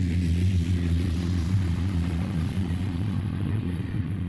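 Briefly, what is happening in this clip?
Double-stack container train rolling past, its steel wheels rumbling on the rails in a steady wash of noise.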